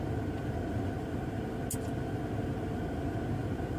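Steady low hum of a car engine idling, heard from inside the closed cabin, with one short click about halfway through.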